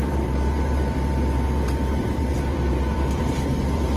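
Steady loud drone of a hurricane hunter aircraft's four-engine turboprops heard inside the cabin, with a thin steady whine over it and a few faint rattles during the rough flight.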